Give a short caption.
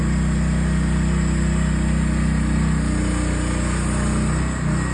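Single-cylinder 420cc gas engine of an AGT QS12R mini hydraulic excavator running steadily while the machine tracks and works its arm. The engine note shifts up and down in steps several times as the hydraulics take load.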